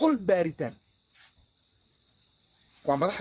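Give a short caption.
A cricket chirping.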